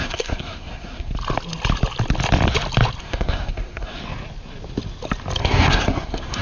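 A small hooked Pacific bonefish thrashing and splashing at the water's surface in irregular splashes, with the loudest splash about five and a half seconds in as it is grabbed and lifted from the water.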